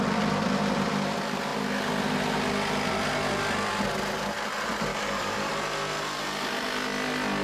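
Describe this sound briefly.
Milwaukee cordless angle grinder with a cut-off wheel running under load, cutting through the steel body of a Ford Explorer.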